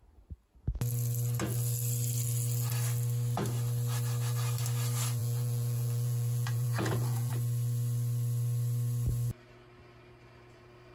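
Small fish-shaped bungeoppang pastries frying in a non-stick frying pan: a steady sizzle over a constant low electrical hum, with a few sharp ticks. It starts about half a second in and cuts off abruptly just before the end.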